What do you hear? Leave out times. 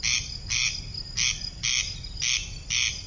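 An animal calling over and over.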